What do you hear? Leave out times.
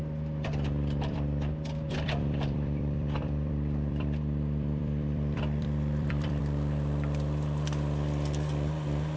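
Jobo ST35 harvester head on a Kranman Bison 11 000 forwarder's crane feeding a thin tree stem and delimbing it.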